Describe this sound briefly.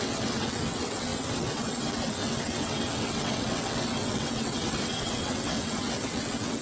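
Steady machinery noise of a parked heavy cargo jet with its nose cargo door open.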